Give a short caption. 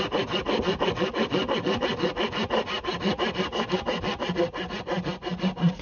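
Hand saw cutting across a thick green bamboo culm, steady back-and-forth strokes.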